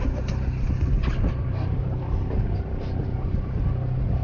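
Party boat's engine running steadily, a low hum, with a few light knocks on deck.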